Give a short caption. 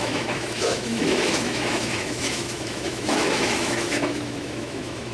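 A sheet of paper rustling and crinkling in several short bursts as it is folded and pulled open into a paper boat, over a low steady hum.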